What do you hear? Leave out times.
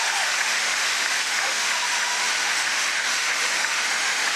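A large audience applauding steadily, with some voices mixed in.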